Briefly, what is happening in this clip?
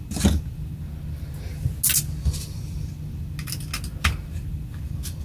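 A hex screwdriver working small screws out of the plastic motor base plate of an airsoft gun's grip: a few faint sharp clicks and scrapes of metal tool on screw and plastic, over a steady low hum.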